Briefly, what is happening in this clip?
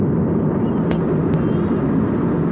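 Steady cabin noise of a jet airliner in flight, a loud even rumble of engines and airflow heard from a window seat.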